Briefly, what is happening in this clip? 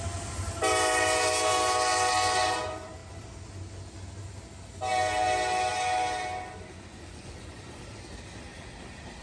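A Nathan K5LA five-chime locomotive air horn, lightly quilled, sounding a string of blasts: mostly long.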